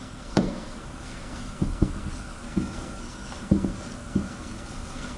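Felt-tip marker writing on a whiteboard: about six short taps and knocks as the tip strikes and moves across the board.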